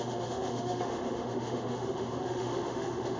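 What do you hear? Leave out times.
Wet shaving brush whipping Stirling Spice soap lather in a mug after a splash of water: a steady squishing, swishing sound with fine crackles as the lather is built toward a thick, yogurt-like consistency.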